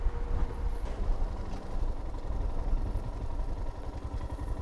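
Motorcycle engine running steadily on the move, a dense low pulsing throughout.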